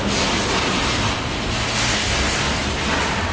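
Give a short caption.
Compressed air hissing from an air hose as the car's wheel area is sprayed clean of dust.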